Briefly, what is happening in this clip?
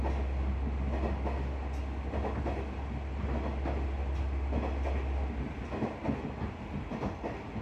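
In-cabin running sound of a JR KiHa 110 series diesel railcar.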